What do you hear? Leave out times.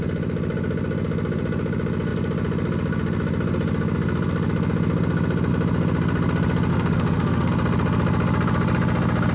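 Single-cylinder diesel engine of a two-wheel walking tractor running under load while ploughing, with a fast, steady knock. It grows gradually louder as the tractor comes closer.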